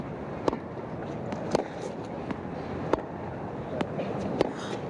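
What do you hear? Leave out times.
Tennis ball struck back and forth in a long baseline rally.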